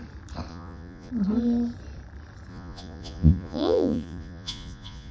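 Metal spoons clinking and scraping on ceramic cake plates, with a few light clicks and a low thump about three seconds in. Two short hummed voice sounds come in between, the second rising and falling in pitch.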